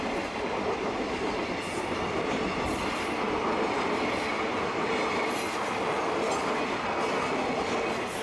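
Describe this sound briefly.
A container freight train's flat wagons roll past at close range, with a steady loud rumble and clatter of wheels on the rails. Short high-pitched wheel squeaks come through now and then.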